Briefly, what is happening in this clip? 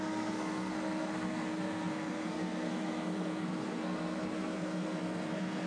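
Steady machinery hum from a submersible, a constant noise with several unchanging low and mid tones that neither starts, stops nor changes pitch.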